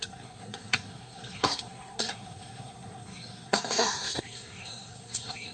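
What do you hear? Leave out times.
A metal spoon clinks and scrapes against a steel bowl and a wok as pieces of fried fish are tipped into a simmering curry and stirred. It comes as a string of separate sharp clinks.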